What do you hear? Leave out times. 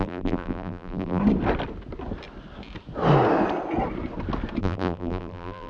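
Electric mountain bike clattering over a rocky trail: a steady jumble of knocks and rattles from the bike and tyres on rock.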